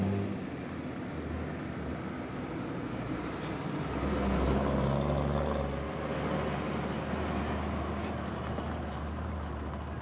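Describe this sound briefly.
Diesel engine of a Fuso tronton dump truck running as the truck drives close past.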